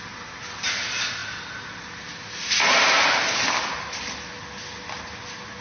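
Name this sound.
vegetable pieces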